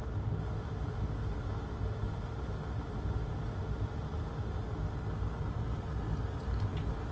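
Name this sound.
room noise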